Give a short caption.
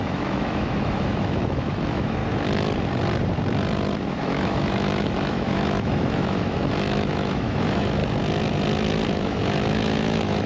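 A motor vehicle's engine running continuously, its pitch rising and falling.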